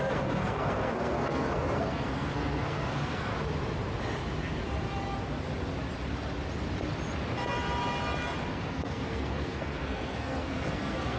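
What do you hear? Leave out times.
Street traffic on a wet road.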